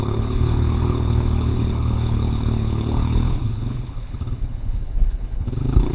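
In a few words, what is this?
ATV engine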